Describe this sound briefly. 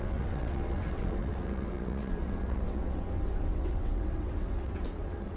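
Steady deep rumble inside the cabin of an ESh2 Eurasia (Stadler KISS) double-deck electric train, with a faint steady hum and a few light clicks.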